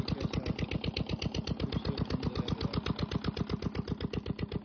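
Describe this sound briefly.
Stationary engine driving an irrigation water pump, running steadily with a rapid, even chug.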